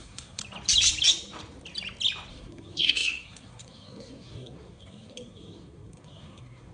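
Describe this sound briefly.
A flock of budgerigars chirping and chattering while feeding at a seed dish, in quick bursts of sharp high chirps.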